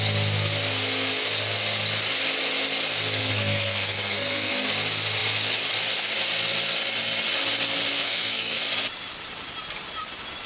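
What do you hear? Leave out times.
Handheld electric drum sander running with its abrasive drum against a steel plate, stripping surface rust: a loud, steady high-pitched whine over a lower motor hum.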